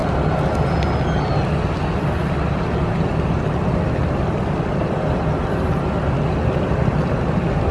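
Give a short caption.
Inland motor cargo ship passing, its diesel engine a steady low rumble under wind and water noise.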